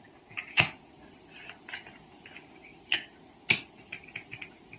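Tarot cards being laid down and slid into place on a cloth-covered table: a few sharp clicks, the loudest about a second in and two close together near the end, with light taps and rustles between.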